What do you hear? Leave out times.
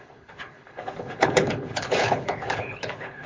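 Ratchet wrench with an 8 mm socket clicking in quick runs as it backs out the grille's mounting bolts. There are short pauses between the runs.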